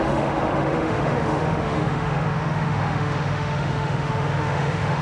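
Muscle car's V8 engine idling steadily.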